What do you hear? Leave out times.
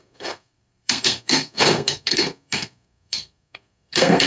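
Hand ratchet on a long extension clicking in short runs of strokes with pauses between, as bolts on an aluminium transmission case are run down and tightened by hand.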